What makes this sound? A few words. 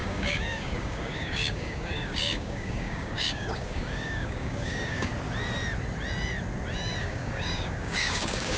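bird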